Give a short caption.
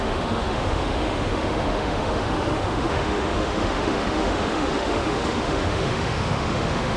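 Steady rushing outdoor noise with no distinct events.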